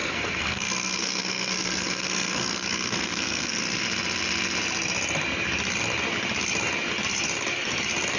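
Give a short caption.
Electric hand mixer running steadily, its twin beaters whipping eggs, sugar and emulsifier into a thick cake batter.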